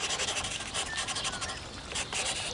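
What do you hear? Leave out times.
Pencil lead scratching across paper in quick, short sketching strokes.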